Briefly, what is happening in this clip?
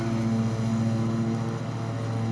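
Riding lawn mower's engine running steadily under load while mowing, a constant loud hum that swells and dips slightly.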